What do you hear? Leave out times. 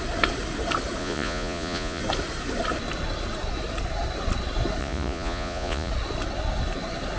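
Volcanic sulfur fumaroles hissing steam, with small scattered ticks and pops from the vents.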